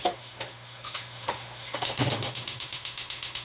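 Gas stove burner igniter clicking in rapid, even ticks, about nine a second, as the burner under the wok is being lit. A short burst of clicks comes right at the start, then after a pause a longer run from about halfway in.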